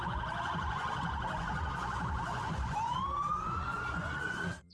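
Police car siren sounding a fast warble, then switching about three seconds in to a slow rising wail, over a low street rumble. It cuts off abruptly near the end.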